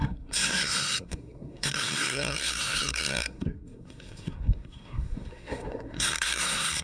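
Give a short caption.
Trolling reel's drag buzzing in three bursts as a hooked lake trout pulls line off the spool.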